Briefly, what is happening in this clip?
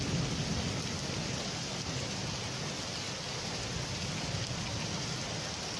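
Heavy rain pouring steadily onto paving and foliage, a dense even hiss.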